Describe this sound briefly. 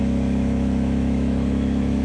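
Kawasaki KFX 700 ATV's V-twin engine running under light throttle at parking-lot speed, heard from the rider's seat.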